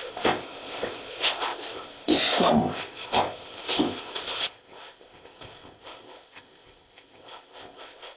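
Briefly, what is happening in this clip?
Wooden spatula scraping and turning gözleme flatbread on a hot, oiled griddle pan, with the dough sizzling. Two long spells of scraping and sizzling.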